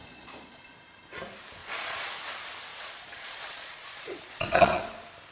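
Chicken and prawn stir fry sizzling in a hot wok, a steady hiss that builds up about one and a half seconds in. There is a sharper clatter about four and a half seconds in.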